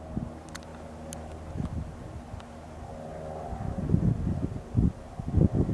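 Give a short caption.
Cessna 172N Skyhawk's four-cylinder Lycoming engine and propeller droning steadily as the single-engine plane climbs away overhead.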